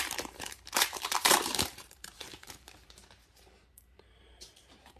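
Clear plastic wrapper of a football trading-card pack crinkling and tearing open. The noise is dense for about the first two seconds, then gives way to quieter handling of the cards.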